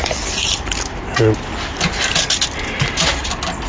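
A few light clicks and rattles over about a second, against a low steady background rumble.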